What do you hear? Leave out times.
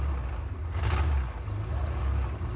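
A freshly rebuilt BMW M10 inline four-cylinder engine of a 1971 BMW 2002 running on its first start, with the throttle worked by hand at the carburettor linkage.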